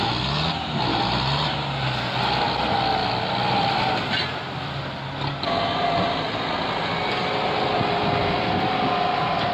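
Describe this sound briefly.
Kubota tractor's diesel engine running under load as its front blade pushes through brush and small trees, with a higher whine that rises and falls.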